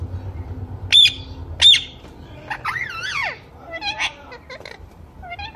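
Indian ringneck parakeets calling: two loud, sharp shrieks about one and two seconds in, followed by softer warbling and chattering calls that glide up and down in pitch.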